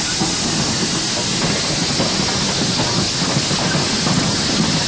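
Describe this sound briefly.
GWR steam locomotive departing with a train: exhaust beats that quicken until they merge into a steady hiss of steam.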